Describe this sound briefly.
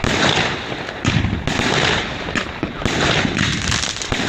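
Consumer fireworks going off in a rapid string of sharp bangs and crackling reports as comets rise and shells burst.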